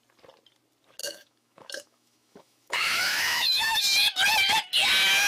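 A man lets out three loud, strained cries of disgust, starting about halfway in, after swallowing a drink he finds revolting. Before them there are only a few faint clicks.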